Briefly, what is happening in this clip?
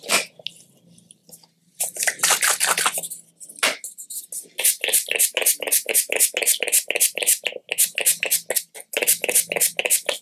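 A setting-spray bottle pumped quickly to mist the face. First comes a short burst of sprays.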